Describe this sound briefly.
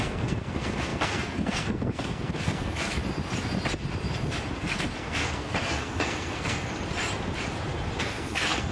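Empty centre-beam flatcars of a CN freight train rolling past: a steady rumble with a continual run of wheel clicks over the rail joints.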